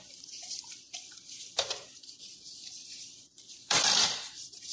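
Plastic food-prep gloves rustling as hands rub marinade into a raw whole chicken, with a few knocks; the loudest, about four seconds in, is a metal spoon clattering as it is picked up.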